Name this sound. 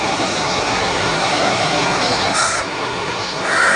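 crow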